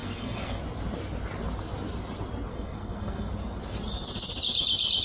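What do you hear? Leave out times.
Wild birds chirping and calling.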